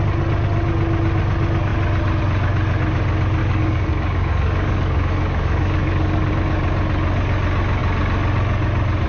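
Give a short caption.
Hattat 240s compact tractor engine running steadily as the tractor drives along a dirt track, a low, even engine note.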